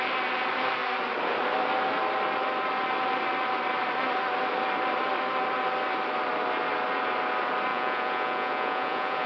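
Quadcopter drone's electric motors and propellers whining steadily in flight, heard close up through its own onboard camera. Several tones sound together, with only slight shifts in pitch.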